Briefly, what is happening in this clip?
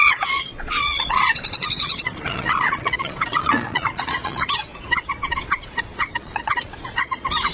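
Common moorhens calling: a dense series of short, harsh calls.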